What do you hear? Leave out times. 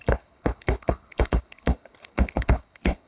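A stylus tip tapping and clicking on a tablet's glass touchscreen during handwriting.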